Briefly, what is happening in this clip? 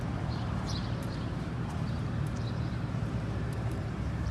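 Steady low rumble of city street traffic, with the walker's footsteps tapping lightly on the concrete sidewalk.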